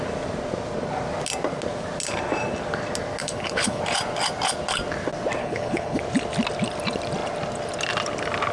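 Short sharp clicks and clinks of glasses and utensils being handled as a drink is mixed, clustered in the middle, over a steady faint hum.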